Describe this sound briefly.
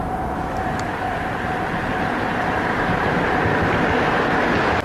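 Distant train approaching, a steady low rumble and hiss under a faint constant tone.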